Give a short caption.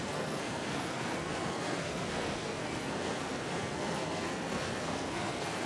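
Loud, steady rush of whitewater rapids: an even, unbroken noise of fast-moving river water.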